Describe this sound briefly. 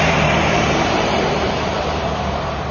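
Heavy Scania V8 truck's diesel engine running as it drives towards and past, with tyre noise.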